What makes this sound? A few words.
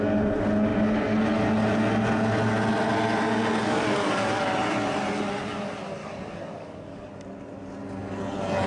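outboard motor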